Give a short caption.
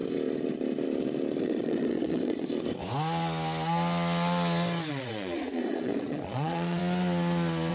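Chainsaw running hard in the branches of an Acacia mangium tree, revving up and down in bursts.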